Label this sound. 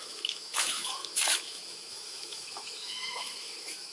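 clicks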